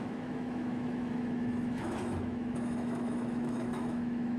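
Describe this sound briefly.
Rear-loader garbage truck (2014 Isuzu chassis, New Way Diamondback body) standing and running with a steady hum.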